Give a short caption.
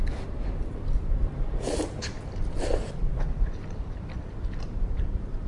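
Shin Ramyun instant noodles being slurped and chewed close to the microphone.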